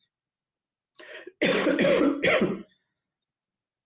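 A woman laughing briefly: a faint breath, then three short bursts of laughter, starting about one and a half seconds in.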